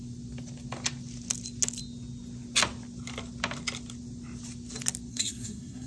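Scattered light clicks and taps of stainless steel dental hand instruments and a small plastic composite compule being set down and moved on a tabletop, the loudest about two and a half seconds in and a quick cluster near the end, over a steady low hum.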